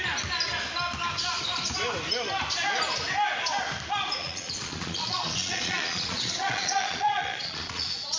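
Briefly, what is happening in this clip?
Basketball bouncing on a hard gym court amid the chatter and shouts of players and spectators, in a large hall.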